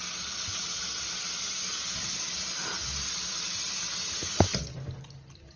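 Bathroom sink faucet running into the basin, a steady rush of water that stops abruptly about four and a half seconds in, just after a sharp knock.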